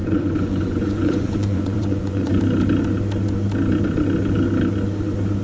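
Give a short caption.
Pottery wheel motor humming steadily as the wheel spins a wet-clay bowl being thrown.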